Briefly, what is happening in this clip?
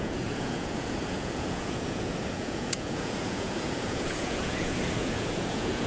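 Ocean surf breaking and washing up over the sand in the shallows, a steady rushing wash.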